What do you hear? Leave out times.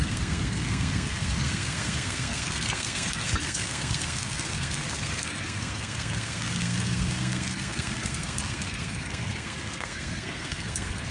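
Steady rain falling on wet ground and gravel.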